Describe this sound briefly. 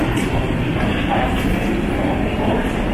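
Small plastic suitcase wheels rumbling steadily over a hard tiled floor, along with other wheeled luggage rolling nearby.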